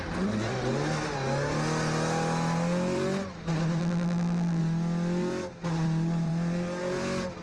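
Two-wheel-drive rally car's engine heard from inside the cabin, pulling hard at full throttle. It climbs in pitch, with three quick upshifts, each a brief drop in sound before it pulls again.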